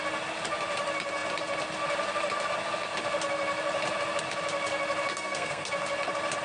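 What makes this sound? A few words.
garden shredder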